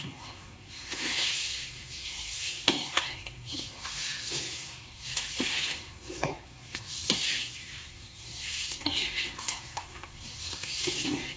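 Fried noodles being stirred and tossed in a hot metal pan: sizzling that swells with each toss, with the spatula scraping and clicking against the pan.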